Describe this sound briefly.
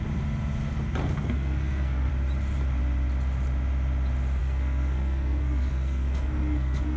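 Mini excavator's diesel engine running steadily while it digs, with a few sharp knocks from the bucket and boom.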